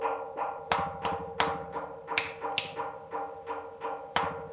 playing concrete pole with microphones inside.